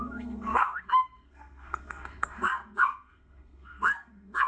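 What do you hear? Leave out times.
Six-week-old puppy yapping in a string of short, high-pitched barks, each rising in pitch, about ten in all.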